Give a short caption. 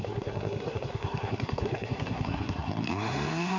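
Two-stroke chainsaw idling with a fast, even chop.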